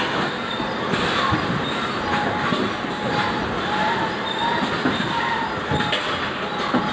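Belt conveyors of a railway wagon-loading system running with filled sacks on them: a steady mechanical clatter, broken by irregular dull thumps of sacks landing and short squeaks.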